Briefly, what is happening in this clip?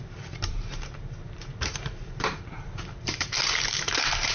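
A trading card pack's plastic wrapper crinkling and tearing as it is opened, with the cards pulled out.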